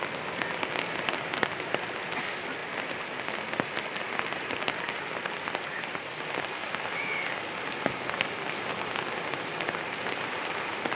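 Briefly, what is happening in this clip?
Swollen flood river rushing past the bank: a steady, dense splashing and hissing of turbulent water.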